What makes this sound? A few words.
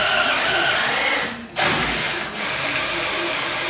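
power drill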